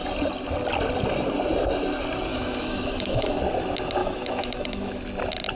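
Underwater water noise beside a dolphin: a steady wash with low knocks, and a run of short sharp clicks from about halfway through, which fit the dolphin's echolocation clicks.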